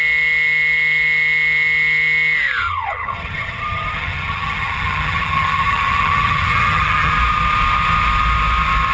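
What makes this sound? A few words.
model glider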